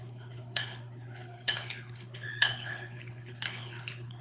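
A metal spoon clinking against the side of a bowl while tossing a wet raw-fish salad: four sharp clinks about a second apart, over a steady low hum.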